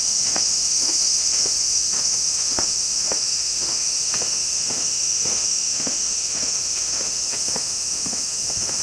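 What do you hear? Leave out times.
Cicadas buzzing in a steady, high, unbroken drone.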